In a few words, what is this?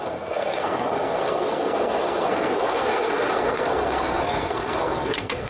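skateboard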